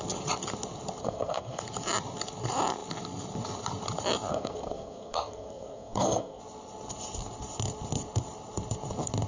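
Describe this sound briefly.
Fingers and a wooden craft stick working modelling dough in a clear plastic box: small irregular rustles, squishes and scrapes.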